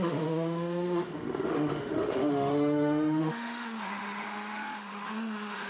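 A Volkswagen Polo R5 rally car's engine revs hard, its pitch climbing and dropping back through gear changes, with a rough, noisy stretch between shifts. Near three and a half seconds in, the sound cuts to a quieter engine running at steadier revs as a Renault Clio rally car approaches.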